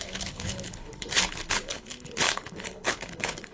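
Foil wrappers of Panini Select basketball card packs crinkling as they are handled, with the loudest crinkles about one and a half and two and a half seconds in.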